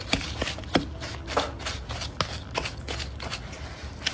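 Fingers rubbing and squeezing a crumbly brown sugar and cinnamon mixture against a plastic bowl, making irregular gritty scrapes and small clicks.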